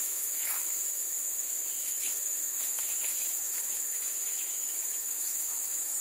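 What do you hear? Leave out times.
A steady high-pitched insect drone, with a few short chirps here and there.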